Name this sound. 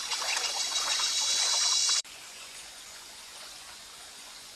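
water splashing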